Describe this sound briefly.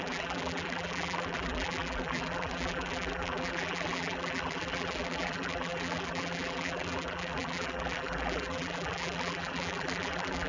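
Steady hiss and hum of a C-17 transport aircraft running on the flight line.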